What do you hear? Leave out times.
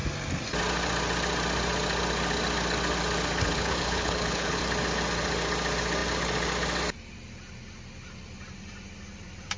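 Chevrolet Cruze 1.4-litre turbo four-cylinder engine running, freshly installed.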